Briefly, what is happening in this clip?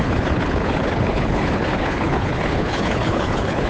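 Passenger train running at high speed, heard from an open door or window: a loud, steady rush of wheels on the track and air.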